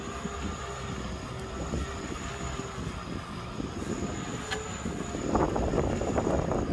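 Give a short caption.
Kubota M6040 tractor's four-cylinder diesel engine running steadily under load while pulling a disc plow through soil.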